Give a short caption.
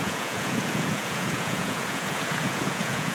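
Creek water rushing steadily over rocks and boulders.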